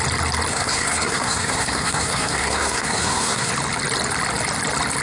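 Steady, even hiss with a faint low hum underneath, unchanging throughout.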